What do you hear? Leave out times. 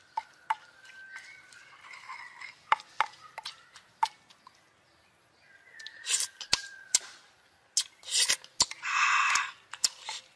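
Wooden pestle knocking and grinding in a wooden mortar, crushing chillies, garlic, green onion and tomato, with sharp irregular knocks.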